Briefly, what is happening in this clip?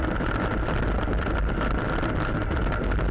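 Quad bike (ATV) engine running hard while riding over sand dunes, loud and rough throughout with a steady whine.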